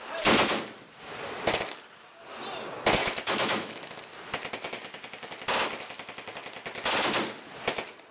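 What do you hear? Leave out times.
Browning Automatic Rifle firing short automatic bursts and single shots, each shot loud and sharp with an echo after it.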